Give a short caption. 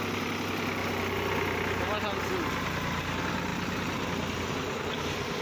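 Sonalika DI tractor's diesel engine labouring as it hauls a trailer loaded with soil up a muddy track, getting steadily louder as it comes close.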